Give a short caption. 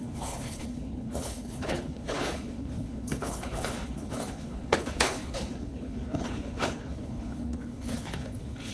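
Metal serving spoons and tongs clinking and scraping against stainless-steel buffet trays and a plate as food is dished up: a scatter of sharp clinks.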